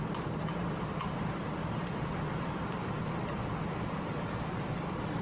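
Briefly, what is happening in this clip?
Steady rushing and sizzling noise from a tabletop gas grill cooking meat, with a couple of faint clinks of tableware.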